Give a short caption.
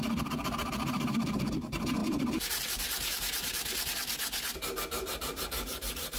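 Wood being sanded and rasped, in a run of short cuts.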